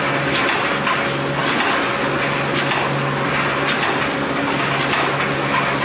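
Automatic push-cap assembly machine running: a steady hum with frequent clicks.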